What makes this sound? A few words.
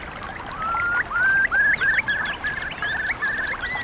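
bird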